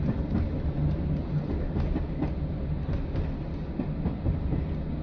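Class 115 diesel-mechanical multiple unit (built 1960) on the move, heard from inside the driver's cab: a steady low rumble of its diesel engines and wheels running on the rails.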